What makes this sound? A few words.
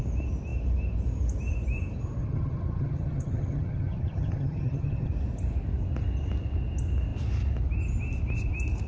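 bird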